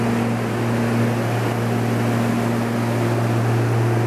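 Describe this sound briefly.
John Deere 4045TF270 four-cylinder turbo diesel engine of a Kohler 54 kW standby generator set, running steadily at constant governed speed with a deep, even hum. The enclosure doors are open.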